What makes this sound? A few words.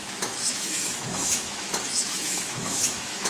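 printing press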